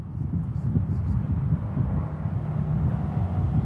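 Steady low rumble of a vehicle idling, with faint voices talking at a distance.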